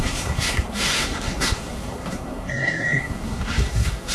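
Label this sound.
air conditioner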